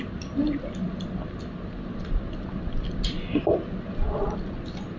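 A person gulping down a glass of juice: repeated swallows with small wet clicks, and one louder gulp or knock a little past halfway.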